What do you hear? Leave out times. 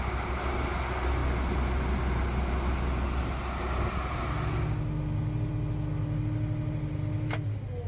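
Tractor engine running steadily under load, driving a grain cart's unloading auger as soybeans pour into a semi trailer.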